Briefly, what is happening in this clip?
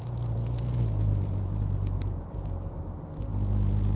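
The wings of a hummingbird chick whirring as it flaps and lifts off above the nest: the chick is fledging.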